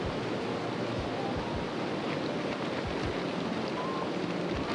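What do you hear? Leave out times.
Steady rush of a fast-flowing stream, with short low buffets of wind on the microphone.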